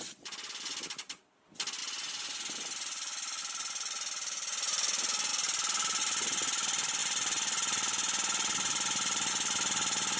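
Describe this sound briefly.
Pneumatic-driven hydraulic jacks of a boat lift running on compressed air, a loud steady hiss and buzz of the air-driven pumps working as the boat is raised.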